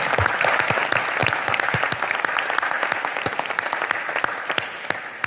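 Large audience applauding: dense clapping that gradually thins and fades away toward the end.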